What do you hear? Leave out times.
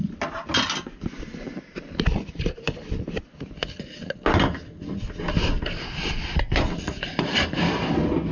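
Handling noise from a camera being moved about and propped up: a run of knocks, clatter and rubbing against hard objects, with several sharper knocks.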